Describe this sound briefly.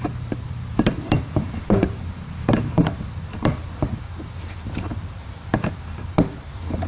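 Wrench clicking and tapping against metal fuel-line fittings as they are tightened, in irregular sharp clicks and knocks.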